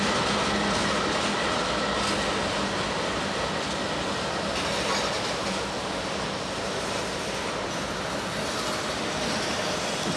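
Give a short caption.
Two GE diesel-electric freight locomotives, an ES44AH and an AC44CW, passing close by with their engines running.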